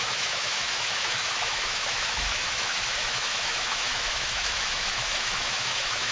Soundscapes > Nature
hot springs waterfall in Banff Alberta Canada recorded on zoom h1n
flowing-water, hot-springs, waterfall